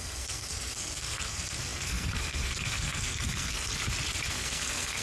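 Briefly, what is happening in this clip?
Flour-coated chicken wings deep-frying in plenty of hot oil: a steady sizzle with many small crackles and pops.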